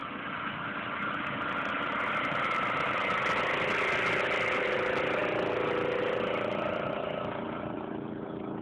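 Petrol walk-behind lawn mower running as it is pushed through a pile of dry fallen leaves, its engine note swelling towards the middle and easing off near the end.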